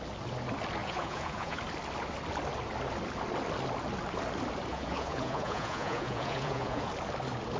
鯉魚潭, Shoufeng Township - In the lake shore
Very Hot weather, Yacht, Lake voice, Tourists
Zoom H2n MS+XY
Shoufeng Township, Hualien County, Taiwan, 28 August, 10:50